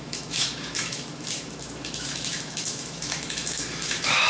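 Plastic film of an individually wrapped cheese slice being peeled and unwrapped by hand: soft, scattered crinkles and small ticks, with a brief louder noise near the end.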